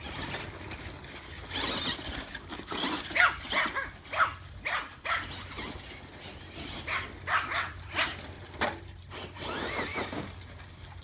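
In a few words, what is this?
dog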